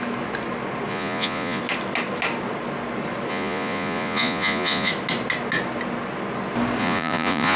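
Sharp metallic clinks of kitchen utensils: three, then a quick run of about seven at roughly five a second, then a denser ringing cluster near the end, over a steady background hum.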